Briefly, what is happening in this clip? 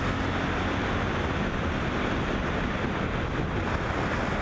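Motorcycle engine running under way, its pitch rising and falling several times as the rider accelerates and eases off, over a steady rush of wind on the microphone.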